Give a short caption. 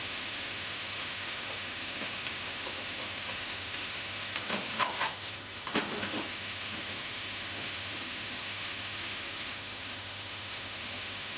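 Pork and vegetables sizzling steadily in a hot frying pan while being stir-fried.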